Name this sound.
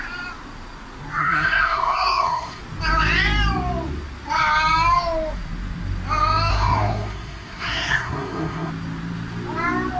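cat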